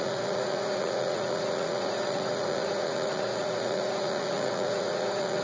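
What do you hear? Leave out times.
Hot-air rework station blowing hot air through its nozzle onto a circuit board, reflowing the solder under a VQFN chip. The sound is a steady hiss of air with a constant hum of a few tones.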